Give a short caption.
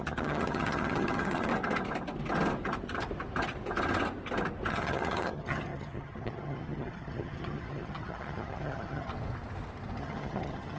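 A Mack Rides bobsleigh roller coaster train being hauled up its chain lift hill.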